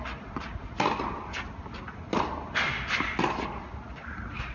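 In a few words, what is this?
tennis ball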